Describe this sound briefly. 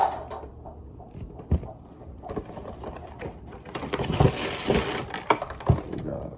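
Plastic cereal-bag liners crinkling and cereal boxes rustling as they are handled, in several spells. A cluster of sharp clicks and rattles of dry cereal pieces falls in between.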